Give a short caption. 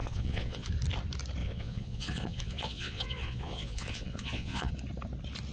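Dry wood and twigs being handled on dusty ground: scattered small cracks and crunches.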